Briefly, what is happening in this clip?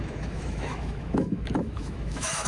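Steady low rumble of a DAF XF truck's diesel engine running, with a few short knocks and clatters.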